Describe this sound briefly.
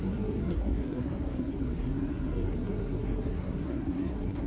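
Steady rumble of a double-decker bus on the move, heard from its upper deck: engine and road noise.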